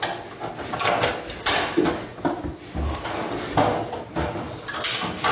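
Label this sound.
tile setting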